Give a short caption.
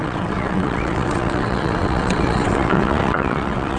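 Steady drone of an approaching HŽPP series 7121 diesel multiple unit.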